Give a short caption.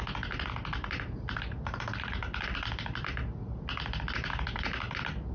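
Continuous typing on a modded DK68 mechanical keyboard with lubed MMD Holy Panda tactile switches, a foam-filled, tape-modded case and Cherry-profile keycaps.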